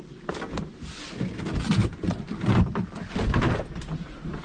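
Footsteps with irregular knocks and rustling, busiest about one and a half to three and a half seconds in.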